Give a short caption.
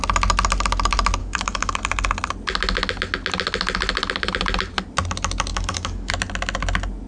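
Typing on a Keychron V1, an ABS plastic tray-mount mechanical keyboard fitted with Gateron North Pole linear switches and a silicone case dampener: a steady stream of keystrokes that sounds muted, with the dampener taking away much of the sound.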